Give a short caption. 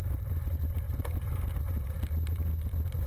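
Bicycle rolling over a loose gravel road, recorded by a handlebar-mounted camera. A loud, steady low rumble of wind and road vibration fills the microphone, with scattered clicks and rattles from the tyres on the gravel.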